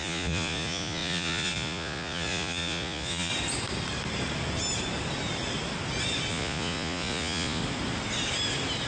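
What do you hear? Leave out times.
Outdoor ambience with birds chirping throughout, over a low steady background noise, and a few sharp clicks.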